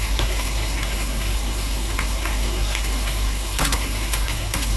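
Typing on a computer keyboard: scattered light keystrokes, with a few louder clicks about three and a half seconds in, over a steady low electrical hum.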